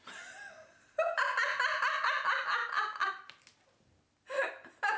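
A woman laughing loudly and high-pitched, starting about a second in and going on for about two seconds, with two shorter laughs near the end.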